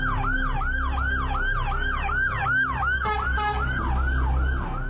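Fire truck's siren on a fast yelp, its pitch sweeping up and down about two and a half times a second as the truck passes close by, over the low rumble of its engine.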